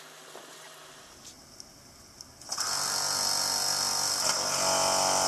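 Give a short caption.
A steady low hum.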